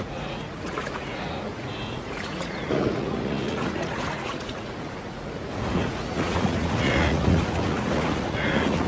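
Water splashing and churning as a herd of wildebeest plunges into and wades through a river, a steady rushing that grows louder about five and a half seconds in.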